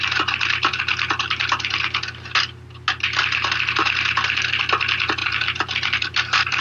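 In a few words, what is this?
typewriter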